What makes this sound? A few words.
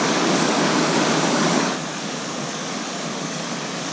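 river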